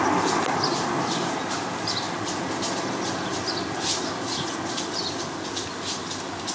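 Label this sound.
birds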